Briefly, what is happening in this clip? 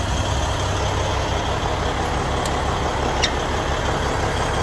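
Diesel engine of a 2014 Kenworth T660 tractor idling steadily, a continuous low hum.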